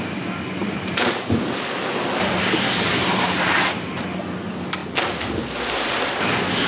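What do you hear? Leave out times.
Rushing noise of pool water and wind buffeting the microphone, swelling and easing several times, over a steady low hum.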